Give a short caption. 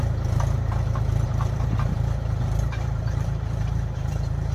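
Mahindra 275 DI tractor's three-cylinder diesel engine running steadily under load as it pulls a tine cultivator through dry field soil, fading as the tractor moves away.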